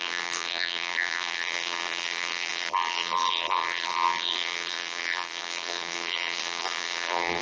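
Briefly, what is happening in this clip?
European goldfinches splashing as they bathe in a shallow tray of water: a constant patter of many small, quick splashes from flapping wings.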